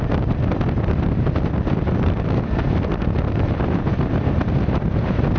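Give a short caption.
Loud, steady wind noise buffeting an action camera's microphone on a Honda Forza 350 scooter riding at speed, with the scooter's engine and road noise underneath.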